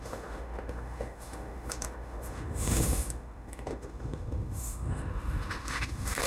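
Soft handling of trading cards with faint taps and a brief swish about two and a half seconds in; near the end, the crinkly plastic wrapper of a cello pack of cards is grabbed and crackles loudly.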